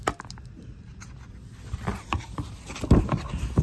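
Handling noise as a small book is picked up and opened: knocks, scrapes and rustling, with a single click about a quarter of a second in and a louder run of knocks and rustles in the second half, several of them close to the microphone.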